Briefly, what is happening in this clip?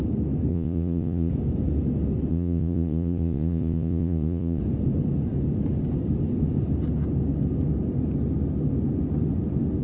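Steady cabin drone of an Airbus A320-214 in flight, its CFM56-5B turbofan engines and the airflow heard from a window seat as a constant low rumble.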